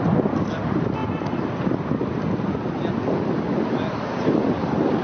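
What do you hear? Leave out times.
Busy city street ambience: steady traffic noise mixed with a murmur of people's voices.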